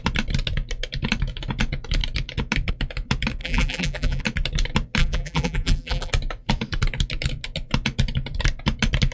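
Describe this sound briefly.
Fast, continuous typing on a stock Royal Kludge RK N80 low-profile mechanical keyboard with LoPro Jerzi Brown switches and low-profile ABS keycaps.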